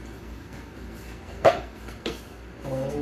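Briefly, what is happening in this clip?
Cardboard box flaps being pulled open by hand.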